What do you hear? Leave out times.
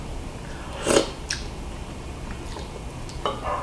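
Metal spoon stirring stew in a ceramic bowl.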